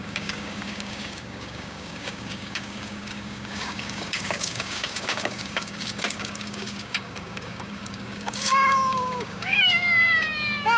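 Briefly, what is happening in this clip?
Pet cats shut in carriers in a car, meowing loudly in protest.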